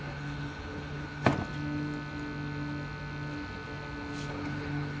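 Low mains hum from a vintage tube radio-phonograph, powered up, wavering in and out, with one sharp click about one and a half seconds in.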